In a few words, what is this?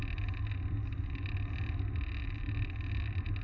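wind noise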